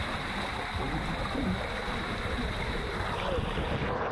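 Loud, steady rush of water sliding down a water slide, heard from a rider going down it, mixed with wind on the microphone.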